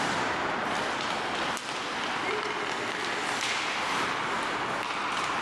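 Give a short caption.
Ice hockey play on an indoor rink: a steady hiss of skates on the ice, with several sharp clacks and thuds of sticks and puck.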